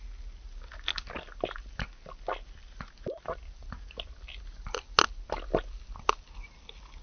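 Close-miked mouth sounds of drinking an iced drink from a plastic cup: gulps and swallows with a steady run of sharp wet clicks.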